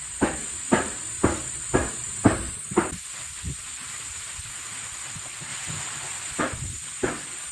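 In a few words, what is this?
hammer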